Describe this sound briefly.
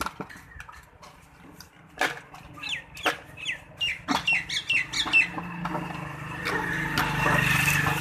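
Plastic jars, lids and cups knocking and clicking as they are picked up and set down.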